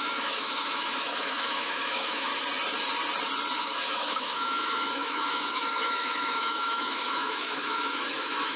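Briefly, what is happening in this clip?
Handheld hair dryer with a comb attachment running steadily: an even rush of blown air with a faint high whine through it.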